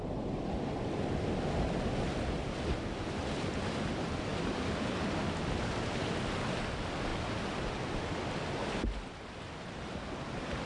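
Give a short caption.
Whitewater rapids rushing and churning around a kayak, a dense steady wash of water noise.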